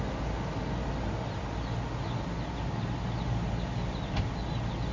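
Steady hum of an electric pedestal fan, with faint peeping of jumbo Cornish cross broiler chicks starting about one and a half seconds in and growing more frequent and louder toward the end. There is a single click about four seconds in.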